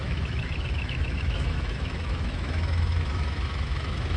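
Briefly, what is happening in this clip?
Small Isuzu cab-over truck's engine running at low speed as it rolls slowly past, a steady low rumble.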